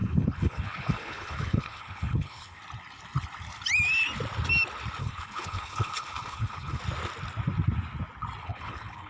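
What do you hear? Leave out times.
Shallow seawater splashing and sloshing as a small child kicks and slaps at it, in irregular short splashes.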